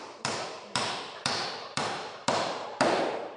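Hammer blows on a wooden beam, a steady two strikes a second, each with a brief ringing decay; about seven blows, the last one about two and a half seconds in.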